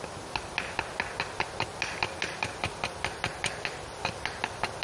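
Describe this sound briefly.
Small hatchet taking quick, short chops at a piece of wood held upright on a chopping block, shaping a splitting wedge.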